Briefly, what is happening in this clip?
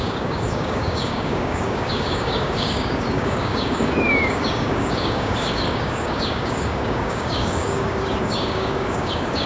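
Outdoor ambience: birds chirping in short, repeated calls, with a few whistled calls that glide up and down, over a steady background noise.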